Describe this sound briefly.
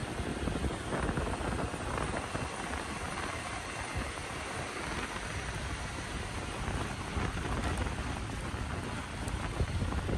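Steady road traffic noise with a low rumble, mixed with wind buffeting the microphone.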